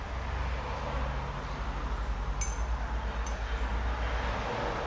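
Steady background hiss with a low hum, and light clinks of a spoon and ceramic dishes twice near the middle.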